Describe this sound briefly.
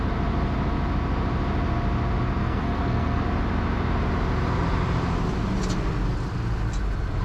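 Vehicle engine and road noise heard from inside the cab while driving in town: a steady low drone, with a few faint clicks.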